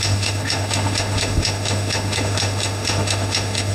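A clock ticking faintly and steadily, about four ticks a second, counting down an answer timer.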